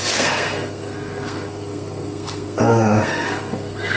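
A man's short audible breath just after the start, then quiet room tone over a faint steady low hum. About three seconds in comes a brief wordless vocal hum.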